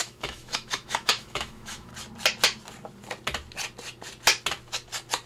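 Ink blending tool dabbed and swiped along the edge of a paper panel, a quick, irregular series of soft taps and brushing strokes, several a second, as ink is worked onto the paper.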